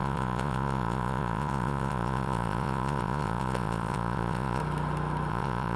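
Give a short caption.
Stick-welding arc on a 7018 electrode crackling steadily as a fillet weld is run, over the steady running of the Lincoln Ranger engine-driven welder's engine.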